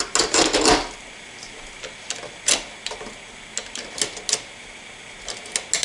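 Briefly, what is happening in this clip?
Sharp metal clicks and clinks from a DynaGlo RMC55-R7 kerosene heater's wick carrier and ratchet wick-adjustment gear being seated and worked by hand.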